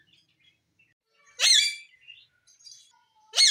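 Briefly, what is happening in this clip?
Alexandrine parakeet calling.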